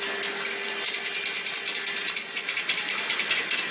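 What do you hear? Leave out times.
Biscuit production line machinery running: a fast, steady rattle of clicks over a steady hum.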